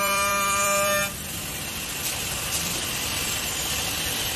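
Four-axis CNC woodworking machining center running, its spindles giving a steady high whine of several tones together that stops abruptly about a second in. A steady rushing machine noise carries on afterwards.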